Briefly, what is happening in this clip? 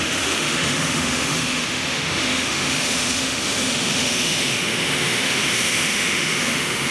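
Modified pulling tractor's big exposed engine running loud and steady at high revs while hauling the weight sled down the pulling track.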